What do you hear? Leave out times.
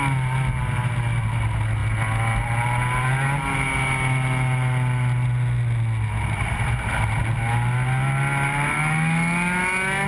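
Go-kart engine heard onboard while racing: its pitch climbs as it accelerates and drops as it slows, several times over.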